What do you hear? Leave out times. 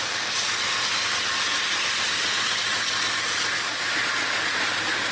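Long mixed freight train rolling past, its cars' wheels clattering steadily on the rails.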